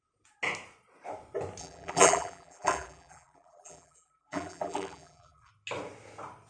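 Kitchen handling: a run of irregular knocks and clatters in three bunches, around oil being poured from a plastic bottle into an aluminium kadai on a gas stove.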